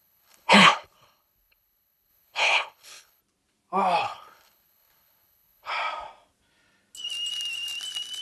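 A man gasping and groaning in shock: five short breathy outbursts a second or two apart, some with a falling pitch. About seven seconds in, an omelet starts sizzling in a frying pan, a steady crackling hiss with a thin high tone running through it.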